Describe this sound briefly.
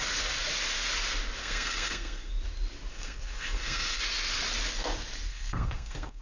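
Interior panel door being opened and closed.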